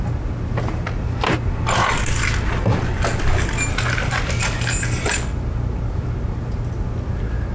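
A sharp click about one and a half seconds in, then a few seconds of small metal objects jingling and clinking, over a faint steady low hum.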